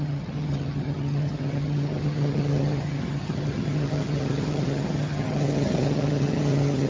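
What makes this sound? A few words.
engine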